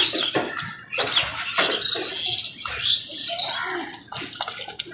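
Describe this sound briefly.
A flock of house crows calling in bouts while feeding, a busy mix of harsh calls and chirps, with many sharp clicks throughout.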